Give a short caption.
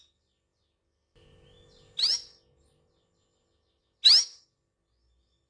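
Female domestic canary calling.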